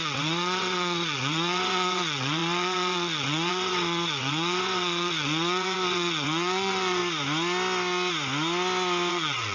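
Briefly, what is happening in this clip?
Gasoline chainsaw with a long bar cutting lengthwise into a large log, running under load throughout.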